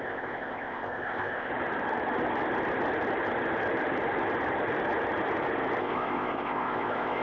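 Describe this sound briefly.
Steady running of a Fortschritt E514 combine harvester and the tractor beside it, the combine's unloading auger pouring oats into the trailer.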